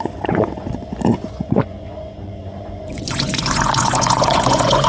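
Three gulps as beer is drunk from a glass, then, about three seconds in, beer poured from a glass bottle into a drinking glass, a steady stream of liquid.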